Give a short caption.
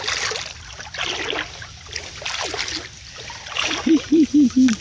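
Legs wading through shallow seawater, each step a separate swish and slosh.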